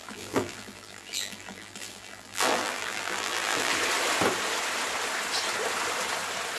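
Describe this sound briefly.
Water pouring from an inflow pipe into a tarpaulin catfish tank.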